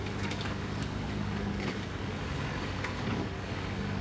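The giant robot arm's engine and hydraulics run with a steady low hum as the claw presses down into a crushed car wreck. A few short sharp cracks from the wreck sound about half a second and a second in, and again near three seconds.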